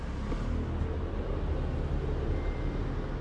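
A motor vehicle's engine running close by, a low steady rumble that fades away near the end.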